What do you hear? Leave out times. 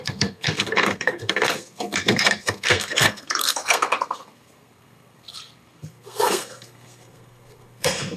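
Socket ratchet wrench clicking in several bursts of rapid strokes, loosening the nuts that hold the brake master cylinder to the brake booster.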